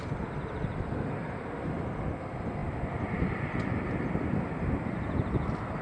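Eurofighter Typhoon's twin jet engines at taxi power: a steady rumble and hiss that swells slightly about three seconds in.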